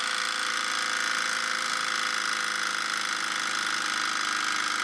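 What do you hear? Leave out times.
Jensen model 65 live steam engine running at speed with a rapid, even beat.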